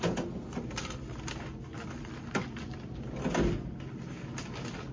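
Clatter at a store checkout register: a few sharp knocks and clicks as cash is handled at the till, the loudest about three and a half seconds in.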